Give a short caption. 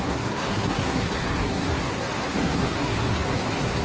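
Large, steep waterfall (Furebergfossen) pouring down bare rock: a steady, loud rush of falling water. Irregular low buffets of wind on the microphone come and go throughout.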